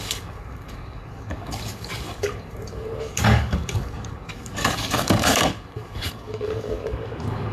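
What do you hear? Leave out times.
Water being poured onto potted houseplants, coming in short splashes and trickles.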